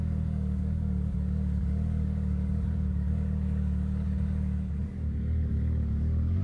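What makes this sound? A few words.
snowmobile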